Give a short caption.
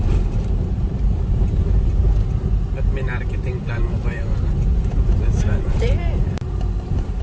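Small car's engine and tyre noise heard from inside the cabin while driving on rural roads: a steady low rumble.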